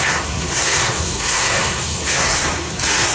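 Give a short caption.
Gas-fired rotating drum roaster running.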